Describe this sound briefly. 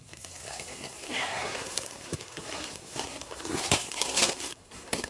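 Handling noises at a van's open rear doors: the quilted foil window insulation rustling as it is moved aside, sharp clicks and knocks of latches and fittings, and a sliding bike tray being pulled out, with footsteps in snow.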